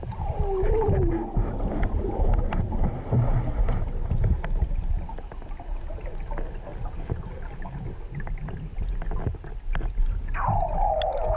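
Underwater sound picked up by a submerged camera: a low rumble of moving water with scattered clicks and knocks. Whining tones slide down in pitch near the start and again near the end.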